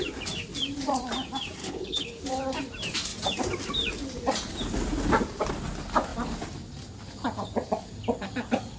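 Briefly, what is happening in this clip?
A flock of chickens clucking while they feed, with chicks peeping in quick runs of short, high, falling calls.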